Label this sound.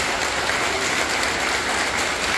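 applause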